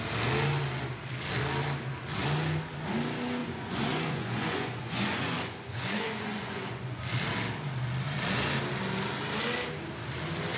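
Monster truck engine revving hard in repeated bursts, its pitch climbing and dropping again about once a second as the truck accelerates and turns on the dirt.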